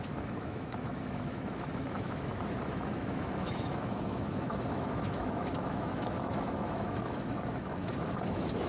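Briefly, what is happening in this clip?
Subaru Loyale driving a gravel road, heard from inside the cabin: steady tyre, road and engine noise, with scattered sharp ticks and knocks of gravel against the car.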